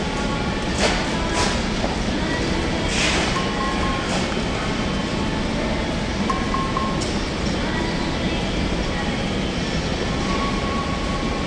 several touch screens for product browsing, it seems as if someone is knocking on the inside of the screen
the city, the country & me: june 16, 2010
Berlin, Germany, 16 June 2010